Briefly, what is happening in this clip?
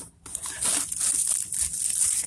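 Thin plastic shrink-wrap crinkling and tearing as it is pulled off a new deck of tarot cards, in irregular short crackles.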